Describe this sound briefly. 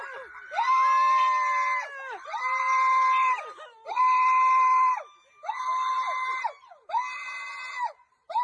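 A person screaming over and over.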